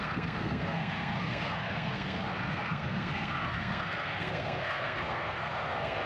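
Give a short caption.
Harrier GR7's Rolls-Royce Pegasus turbofan at high power as the jet takes off: a steady, noisy jet sound.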